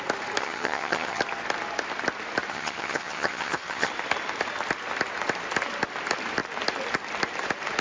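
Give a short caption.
Concert-hall audience applauding: steady, dense clapping.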